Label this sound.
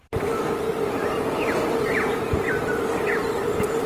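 birds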